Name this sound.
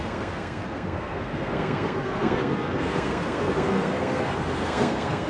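sea waves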